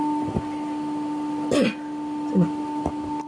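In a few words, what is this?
throat clearing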